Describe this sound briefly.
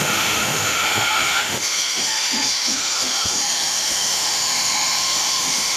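Electric power tools working the steel of a truck chassis: a drill boring holes through the chassis rail and an angle grinder cutting steel plate. The result is a continuous high, whining grind that changes character several times.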